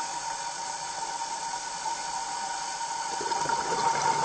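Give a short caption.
Scuba diver breathing through a regulator underwater: several irregular hissing inhalations between stretches of bubbling exhalation, over a steady tone.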